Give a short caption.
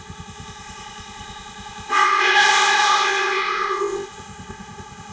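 Steam locomotive whistle of Strasburg Rail Road 4-8-0 No. 475 blowing the grade-crossing signal: long, long, short, long. Each blast is a chord that slides up as it opens and sags slightly as it closes, with a fast low pulsing between blasts.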